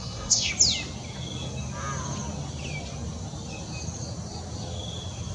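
African grey parrot giving two sharp whistles that fall quickly in pitch, about a third of a second apart, then a softer wavering call and one more short falling note. Faint high chirping and a low rumble run underneath.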